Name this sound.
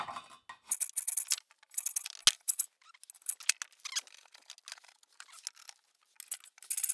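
file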